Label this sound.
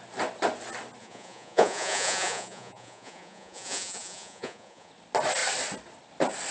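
scraping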